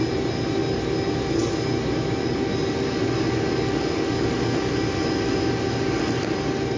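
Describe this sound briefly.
Steady mechanical drone of background machinery, a fixed humming tone over a low rumble.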